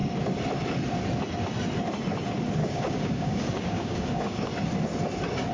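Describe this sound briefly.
JR Freight train hauled by an EF81 electric locomotive passing close by, its container flat wagons clicking and rattling steadily over the rail joints. A level-crossing alarm rings as a steady tone all the way through.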